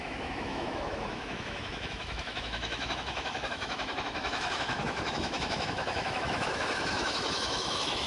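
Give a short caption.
LNER A3 steam locomotive Flying Scotsman passing with its train of coaches.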